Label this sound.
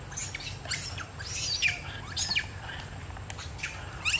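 animal calls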